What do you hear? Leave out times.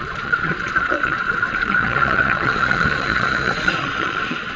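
Scuba diver breathing through a regulator, heard underwater.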